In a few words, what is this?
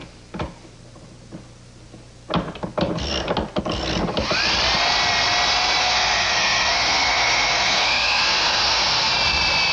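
belt sander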